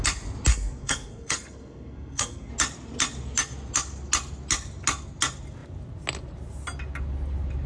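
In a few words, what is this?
hammer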